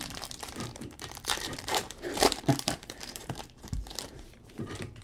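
Foil trading-card pack wrapper crinkling and tearing as it is pulled open by hand: a run of sharp crackles, loudest about two seconds in.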